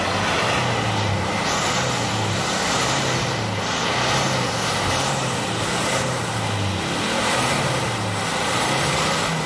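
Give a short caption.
Car engine revved hard with the accelerator pedal.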